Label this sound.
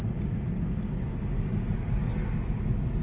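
car horn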